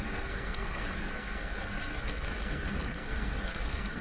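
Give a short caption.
Motorcycle ridden at highway speed in the rain.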